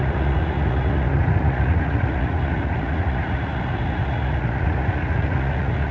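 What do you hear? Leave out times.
Front-loading washing machine running: a steady, dense mechanical rumble as the drum turns, with a faint high whine that comes and goes.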